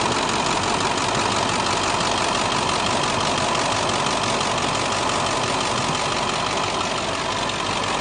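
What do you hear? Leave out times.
The diesel engine of a 1999 International digger truck idling steadily, heard up close in the open engine bay.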